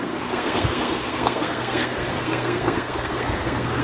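Shallow seawater lapping and rippling at the shoreline, with a low steady hum underneath.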